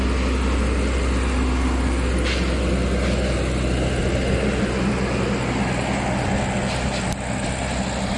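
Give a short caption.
Wheeled skid steer loader's engine running steadily as the machine moves about.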